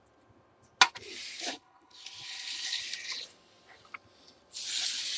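A sharp click, then three rubbing, scraping slides, each about a second long, as the opened Samsung SyncMaster 226BW monitor's sheet-metal chassis is slid and turned on the workbench.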